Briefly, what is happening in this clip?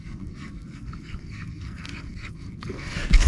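A baitcasting reel being cranked, with faint small ticks over a low hum.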